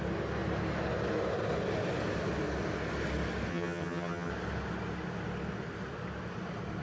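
Steady low rumble with a hiss over it, cutting off abruptly about six and a half seconds in.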